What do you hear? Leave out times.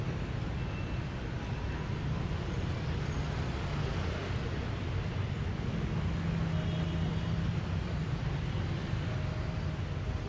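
Road traffic heard from the open top deck of a moving double-decker bus.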